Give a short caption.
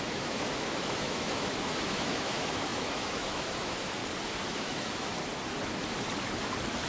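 Ocean surf recording.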